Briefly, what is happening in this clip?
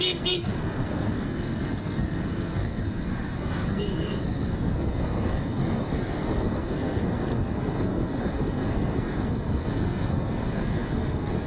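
Steady wind and engine noise of a motorcycle riding along a road.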